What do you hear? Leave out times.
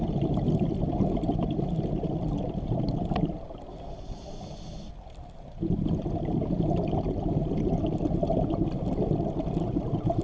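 Lava fountaining and flowing through burning forest: a steady, rumbling, noisy roar.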